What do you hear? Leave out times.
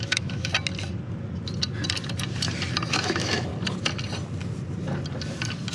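Screwdriver blade clicking and scraping against the metal lock washer and nut on a Harken roller-furler drum as the washer is pried loose, many short irregular metallic ticks. A steady low rumble runs underneath.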